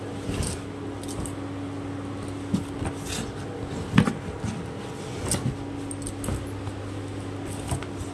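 Bangles clinking in short, scattered jingles as hands rummage through clothes in a suitcase, with cloth rustling and one sharper knock near the middle. A steady low hum runs underneath.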